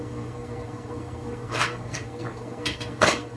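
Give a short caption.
Steady low hum of a running reef aquarium's pumps, with scattered sharp clicks and taps at irregular intervals.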